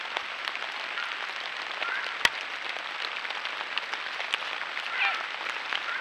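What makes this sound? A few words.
rain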